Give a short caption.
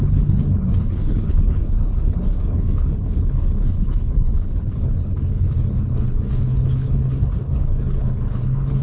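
Car driving on a city road, heard from inside: a steady low engine and road rumble.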